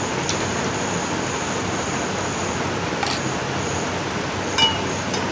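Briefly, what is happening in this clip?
Semolina patties deep-frying in hot oil, a steady sizzle with a few brief clicks.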